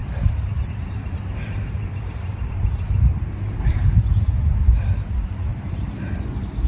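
Wind rumbling on the microphone, with a bird chirping short, sharp, high notes about twice a second.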